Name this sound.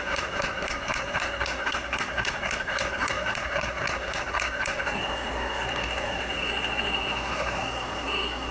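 hydraulic breaker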